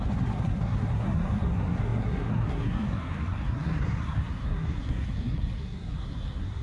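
Small engines of walk-behind greens mowers running, under a heavy, even low rumble.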